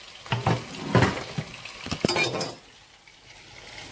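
Meat patties frying in shallow oil in a pan, sizzling, with several sharp clacks of kitchen utensils against pan and board in the first part. The clatter stops about three seconds in and only the quieter sizzle remains.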